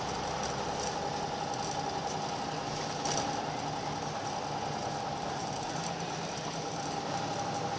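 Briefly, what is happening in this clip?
Scania L94UB Wright Solar single-deck bus's diesel engine running steadily under way, heard from inside the saloon, with a steady whine over the engine drone.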